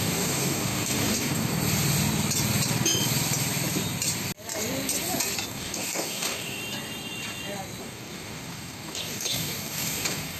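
A metal spatula scraping and tossing paneer and vegetables in an iron wok over a gas flame, the food sizzling as it stir-fries, with a steady hiss and frequent short scrapes and clinks. The sound breaks off for an instant just under four and a half seconds in and carries on a little quieter.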